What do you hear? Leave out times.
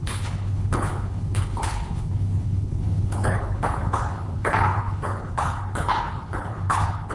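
Table tennis rallies: the celluloid ball clicking back and forth off the table and the bats in quick runs of hits, with short pauses between points. One bat is a Hallmark Aurora blade with Meteor 8512 OX rubber. A steady low hum runs underneath.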